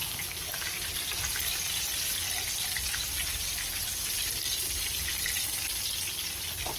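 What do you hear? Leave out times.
Salted tofu and lemongrass-chili cá sặc pieces frying in a pan of hot oil: a steady sizzle.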